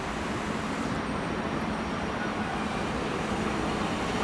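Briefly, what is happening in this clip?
ICE high-speed electric train approaching and passing close by on the station track.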